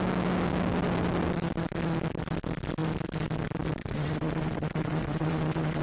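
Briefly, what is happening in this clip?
Motorcycle engine running at road speed under heavy wind rush over the microphone.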